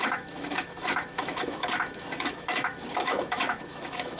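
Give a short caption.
Hydraulic engine crane working to raise an engine, hung on a chain, out of a car's engine bay.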